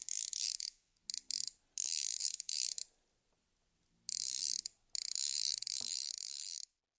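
Fly reel's click-and-pawl drag buzzing in about six bursts, some brief and some over a second long, with short pauses between. The sound is a high-pitched rapid ratcheting.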